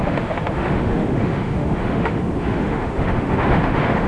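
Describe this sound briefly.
City street traffic heard from a moving bicycle.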